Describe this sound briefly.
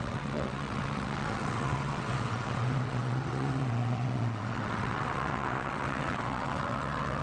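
Ambulance siren wailing as the ambulance responds with lights and siren.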